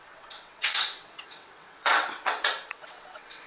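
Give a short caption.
Kitchenware handled on a stainless-steel gas stove: about a dozen sharp knocks and clicks, spaced irregularly, some with a short metallic ring, as the burner is lit and a small tadka pan is set on the grate.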